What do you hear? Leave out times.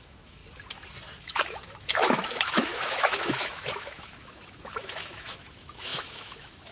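Shallow river water splashing and sloshing as a person wades in and reaches under submerged tree roots by hand.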